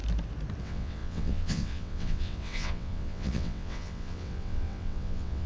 Sound effects > Other mechanisms, engines, machines
20250515 1807 keyboard phone microphone
atmophere, field, recording